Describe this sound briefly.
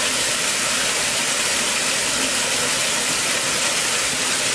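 Steady rush of flowing water in a mountain stream, an even, unbroken noise with no rhythm.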